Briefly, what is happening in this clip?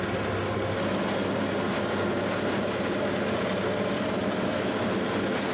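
Electric grape-processing machinery running steadily.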